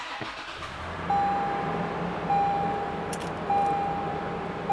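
Toyota 4Runner's 4.0-litre V6 starting and settling into a steady idle. A dashboard warning chime beeps four times over it, each beep about a second long and a little over a second apart.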